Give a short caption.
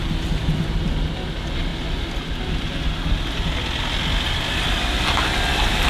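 Off-road SUVs manoeuvring slowly at full steering lock on wet cobblestones.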